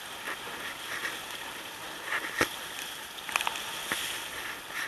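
Rough water rushing and splashing along the hull of a small sailboat under way in choppy water, with a few sharp slaps or knocks, the loudest about two and a half seconds in.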